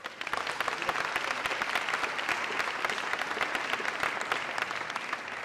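Audience applauding, a dense patter of many hands clapping that starts abruptly and eases off slightly toward the end. A low electrical mains hum comes in just before the end.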